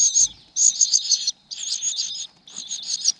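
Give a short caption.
Cuckoo chick begging.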